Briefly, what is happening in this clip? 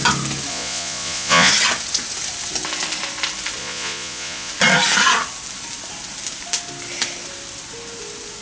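Carrot and egg stir-fry sizzling in a large wok as a spatula scrapes it out onto a plate.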